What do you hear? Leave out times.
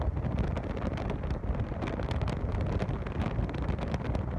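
Steady wind noise on the microphone from a moving vehicle.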